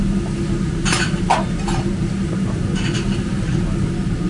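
Metal cooking utensils clinking and scraping a few times on a griddle, the sharpest, loudest clink about one and a half seconds in, over a steady low hum.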